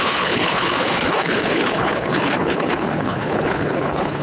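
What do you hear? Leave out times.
Kawasaki Z1000SX inline-four motorcycle engine running under way, buried in heavy wind rush on the microphone.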